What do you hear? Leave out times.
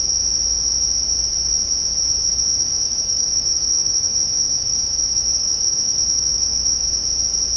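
Crickets chirping in a faint, steady, high-pitched chorus that never breaks, over a low background rumble.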